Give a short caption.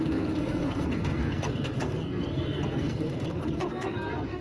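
Outdoor street ambience.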